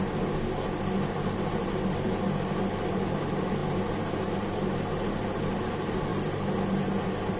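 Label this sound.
room noise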